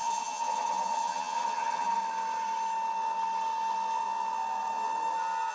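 A loud, steady high-pitched whine over a dense hiss, with fainter higher tones joining near the end.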